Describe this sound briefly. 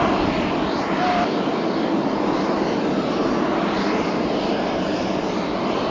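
Steady jet aircraft engine noise.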